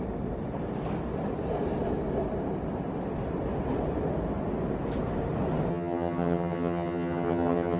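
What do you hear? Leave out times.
Budd R32 subway train pulling out along the station platform and picking up speed, its wheels clattering over the rail joints.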